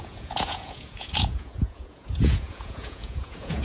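A few short scrapes and taps of a small plastic spoon scooping powder out of a plastic tub and dropping it onto damp seed mix in a metal bowl.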